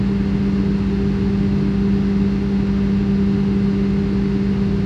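A faint, steady low hum with no other sound.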